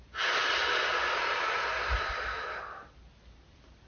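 A woman blowing one long, steady stream of air through her lips with no instrument, the breath used for playing a recorder. It starts about a third of a second in and fades out gradually near three seconds.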